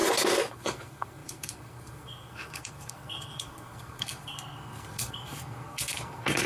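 Small metal clicks and clinks of a thin metal tool tapping and scraping on a small plug-in USB charger's circuit board and components while it is handled. There is a louder clatter at the start and another near the end.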